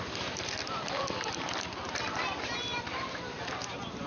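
Indistinct chatter of people talking over a steady low rumble.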